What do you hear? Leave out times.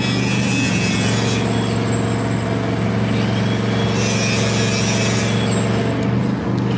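City street noise: the steady low hum of an idling engine, with a rushing noise that swells and fades several times.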